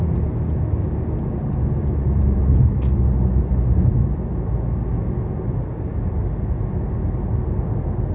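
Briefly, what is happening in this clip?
Steady engine and tyre road noise inside a car's cabin at dual-carriageway speed.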